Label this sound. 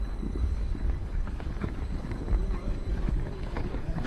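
horse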